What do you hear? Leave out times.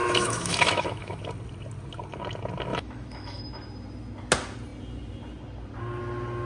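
Glass tumblers of water being handled on a tray: water sloshing, and a few sharp glass clinks.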